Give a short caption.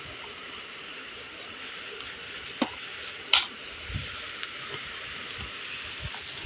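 Scattered sharp clicks and crackles of a clear plastic takeaway food-tray lid being handled and lifted, over a faint steady hiss.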